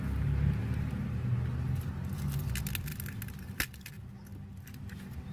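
A few sharp clicks and crackles of shattered display glass being pried and lifted with metal tweezers, the loudest about three and a half seconds in, over a low steady hum.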